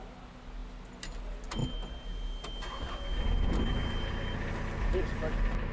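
A narrowboat's diesel engine being started. A few clicks and knocks, then a steady high beep of about three seconds, and about three seconds in the engine catches into a steady low idle.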